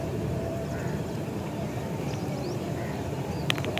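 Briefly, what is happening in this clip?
Outdoor ambience: a steady low rumble with faint, scattered bird chirps.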